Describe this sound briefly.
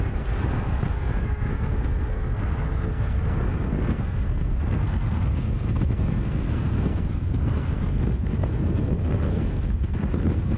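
Heavy wind buffeting on the microphone of a moving motorcycle.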